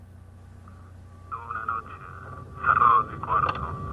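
A faint steady electrical hum, then about a second and a half in a person's voice starts, getting louder near the end.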